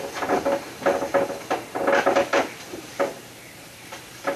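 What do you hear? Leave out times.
Hands wiping and handling the plastic door shelves of a Kenmore refrigerator: irregular clusters of light knocks, clicks and rubbing.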